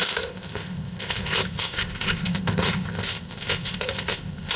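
Irregular light clicks and rattles of a new plastic fuel pump module assembly being handled while its rubber gasket is worked on, with a faint low hum underneath.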